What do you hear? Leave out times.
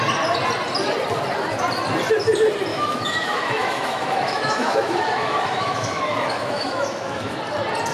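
Basketball game on a hardwood court in a large echoing hall: the ball bouncing as it is dribbled and players' and spectators' voices.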